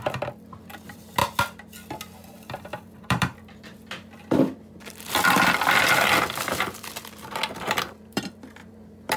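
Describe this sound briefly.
Countertop blender grinding whole biscuits into fine crumbs, run in four goes.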